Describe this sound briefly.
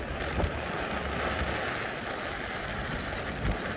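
Steady wind rush on the microphone and road noise while riding an electric scooter along a city street, with a low rumble and a few brief knocks from bumps in the road.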